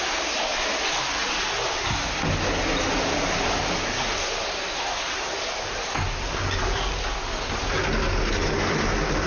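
Steady rushing of hot-spring water pouring into an open-air bath, growing louder about seven and a half seconds in as the glass door to the outdoor bath is opened, with a couple of light knocks.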